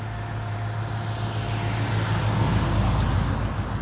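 Old pickup truck driving past with a steady low engine hum, growing louder as it passes about two to three seconds in.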